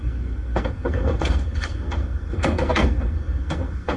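Plastic clicks and clacks of a laser printer's covers and parts being handled and pulled at, with one sharp knock about three seconds in.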